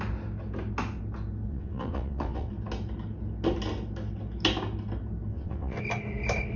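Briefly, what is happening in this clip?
Vintage Powertronic portable record player being tried with a 45: handling clicks and knocks first.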